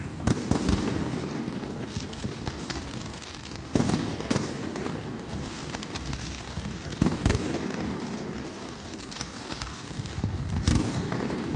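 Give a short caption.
A fireworks display going off without a break: a continuous crackling hiss of shells and fountains.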